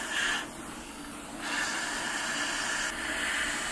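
Hot air rework station blowing a steady hiss of air onto the graphics card's circuit board while the small surface-mount AND gate chip is being desoldered and replaced. The hiss drops lower for about a second near the start.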